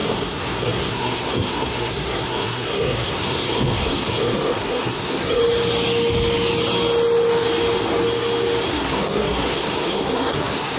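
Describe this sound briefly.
Upright vacuum cleaner running on thick carpet: a steady motor whine over the suction noise, which swells and eases as the cleaner is pushed back and forth.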